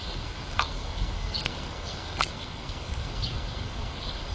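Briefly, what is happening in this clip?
Outdoor ambience: small birds chirping in short high notes over a steady low rumble.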